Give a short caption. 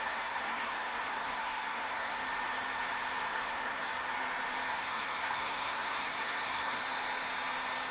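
Handheld hair dryer running loud and steady: a rush of air with a constant hum and a high whine on top.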